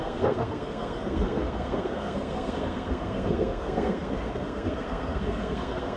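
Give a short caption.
Steady loud mechanical rumble and clatter from running heavy machinery.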